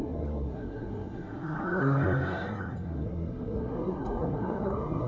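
Low rumble with a steady low hum underneath, swelling for about a second around one and a half seconds in.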